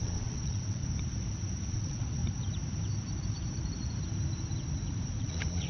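Insects trilling in one steady, unbroken high tone over a low rumble, with a few faint short chirps and a single click near the end.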